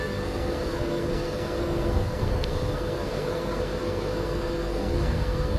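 Tyne and Wear Metro Class 555 electric train standing at the platform with its onboard equipment running: a steady hum with two steady tones over a low rumble.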